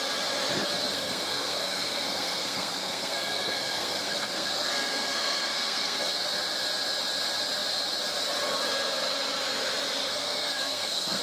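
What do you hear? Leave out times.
Plastic welder blowing steadily with an even rushing hiss while plastic filter-box panels are tacked together, with a couple of light knocks.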